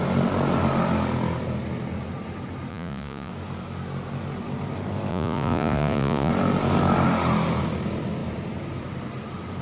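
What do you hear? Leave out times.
Quarter midget race cars' Briggs & Stratton Animal single-cylinder engines running flat out in a buzzing pack.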